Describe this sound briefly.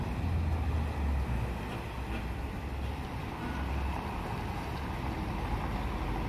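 Scania G440 tractor unit's diesel engine running at low revs while the cement tanker rig moves slowly, a steady low rumble with a few scattered clicks and knocks.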